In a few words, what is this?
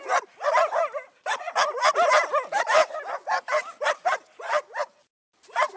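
dog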